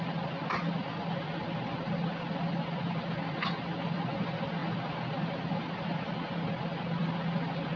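A fork clicks twice against the rim of a bowl while crab stick mixed with mayonnaise is stirred, once about a second in and again near the middle. A steady low hum runs underneath.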